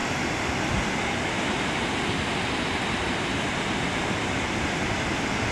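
Steady, even rush of water from a creek in spate and a waterfall across the canyon, heard from a distance, with a faint low wind flutter on the microphone.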